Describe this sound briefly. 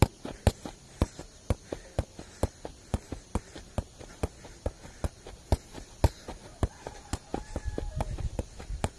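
Football being juggled.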